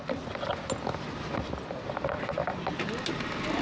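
Handling noise close to the microphone: a run of irregular clicks and knocks with some rustling.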